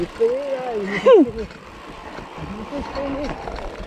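A man's voice calling out, with a brief sliding exclamation about one and a half seconds in and fainter talk later, over the steady noise of bikes rolling on a dirt trail.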